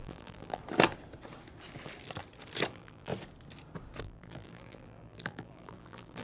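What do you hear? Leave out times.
Cardboard trading-card box being opened and the plastic shrink wrap of a mini-box inside being torn off and crinkled, in a series of short, faint rustles and tears.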